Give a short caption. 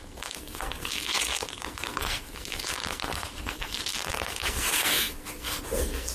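Cloth pads rubbed, squeezed and scrunched against a condenser microphone's metal grille, making close, scratchy crinkling strokes.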